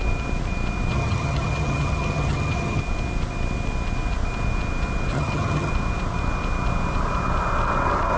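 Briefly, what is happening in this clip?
Steady low rumble inside a vehicle parked on a highway shoulder.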